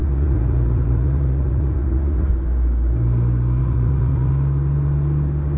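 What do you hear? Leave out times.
BMW Z4 E85 roadster engine heard from the open cockpit, pulling under load with wind and road noise.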